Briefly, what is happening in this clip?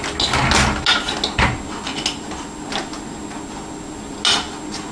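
Wooden spoon tapping and knocking against a plastic high chair.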